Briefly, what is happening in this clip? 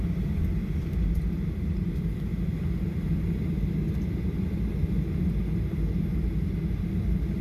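Cabin noise inside a Boeing 737-800 taxiing after landing: a steady low rumble from its CFM56-7B engines at idle and the rolling aircraft.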